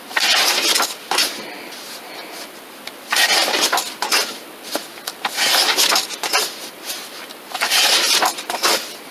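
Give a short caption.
Paper pages of a paperback coloring book being turned one after another.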